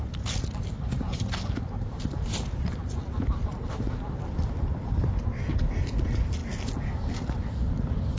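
Geese calling on the road, over a scatter of short, sharp footstep clicks on the pavement.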